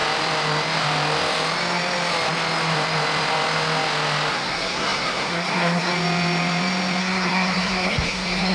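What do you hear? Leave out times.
Electric random orbital sander running steadily on the table's epoxy river, wet-sanding the cured epoxy with fine-grit wet/dry paper. Its motor pitch shifts slightly now and then.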